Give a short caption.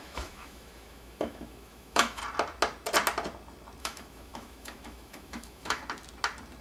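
Irregular clicks and knocks of plastic and metal as a dishwasher door's control panel is handled and worked with a screwdriver.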